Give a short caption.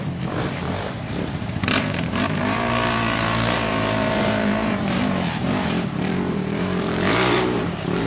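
Racing quad (ATV) engines revving hard as they climb a steep dirt hill, pitch rising and falling with the throttle.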